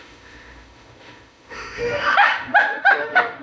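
A person laughing nervously in short, rapid bursts, about four a second, starting about halfway through with a short 'yeah'. The first half is quiet.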